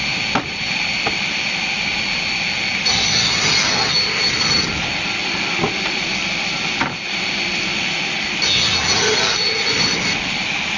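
Sliding table saw running with a steady high whine from its spinning circular blade. Twice it cuts through a wooden board in louder, hissier passes of a second or two. A few sharp knocks come from the board being handled on the carriage.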